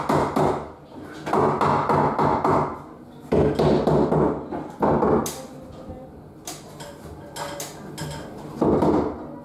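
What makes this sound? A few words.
power screwdriver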